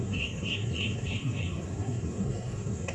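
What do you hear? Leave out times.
A bird calling in runs of four or five quick, high chirping notes, repeated several times, over a faint low rumble, with a few soft clicks.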